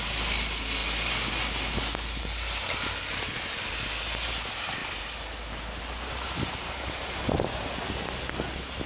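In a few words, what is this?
wind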